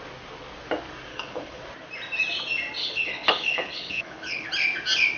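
A bird singing a quick run of varied high chirps and whistles, starting about one and a half seconds in and growing louder toward the end. Under it are a few soft knocks of a wooden rolling pin on a stone counter.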